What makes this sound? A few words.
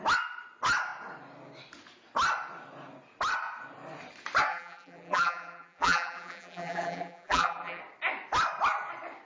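dog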